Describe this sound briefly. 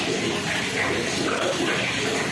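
Someone eating pasta with a metal spoon: faint eating and spoon sounds over a steady background hiss.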